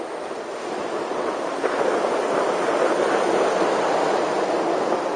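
Wind rushing over the microphone of a camera riding on a moving bicycle, mixed with road noise. It is a steady roar that gets louder about one and a half seconds in.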